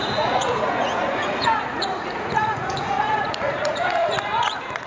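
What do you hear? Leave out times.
Basketball game in a large, echoing hall: many overlapping voices of players and spectators calling and chattering, with frequent thuds of a basketball bouncing on the hardwood floor.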